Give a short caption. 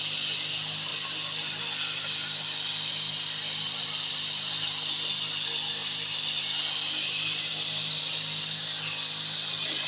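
Petrol brush cutter running at high throttle as its trimmer head cuts grass, a steady high whine over the engine note.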